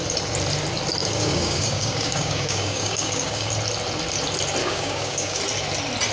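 Hot oil sizzling and crackling steadily as pieces of kothimbir vadi (steamed gram-flour and coriander cakes) deep-fry in a steel kadhai.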